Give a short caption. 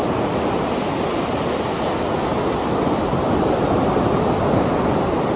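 Ocean surf breaking and washing up a sandy beach.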